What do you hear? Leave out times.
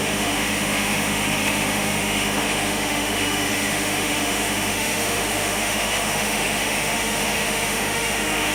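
John Deere compact tractor's three-cylinder diesel engine running steadily.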